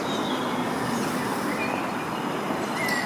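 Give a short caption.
Outdoor ambience.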